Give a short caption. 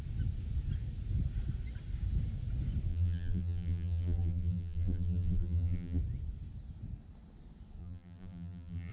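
A steel pipe being twisted and worked into a drilled hole in a wooden post.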